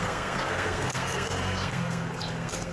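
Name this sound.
rooster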